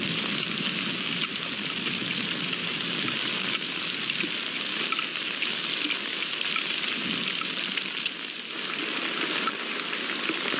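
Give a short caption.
Steady heavy rain falling on open ground and puddles, a continuous loud hiss of drops.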